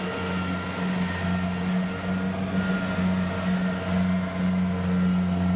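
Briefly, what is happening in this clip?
Kubota DC70 combine harvester's diesel engine running steadily as the machine drives along on its tracks, a low even hum that wavers slightly in pitch.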